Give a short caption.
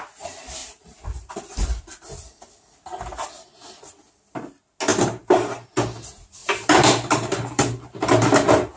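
Top cover of a Sony VAIO VGX-XL301 desktop case being handled, lowered onto the chassis and pressed into place: irregular clattering, scraping and knocking.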